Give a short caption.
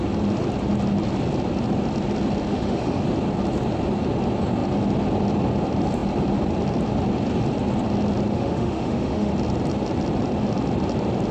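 Car driving at highway speed, heard from inside the cabin: a steady rumble of tyres on the road and engine, with a faint constant hum.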